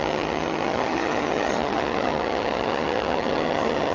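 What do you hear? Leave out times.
Radio-controlled scale model vehicles running: a steady mechanical running noise that PANN hears as rail traffic.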